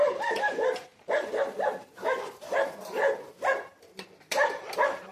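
A dog barking over and over, about two barks a second, with a brief pause near the middle.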